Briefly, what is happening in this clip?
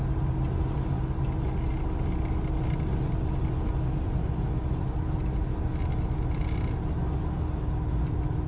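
Car driving at a steady speed: a steady engine drone over road rumble.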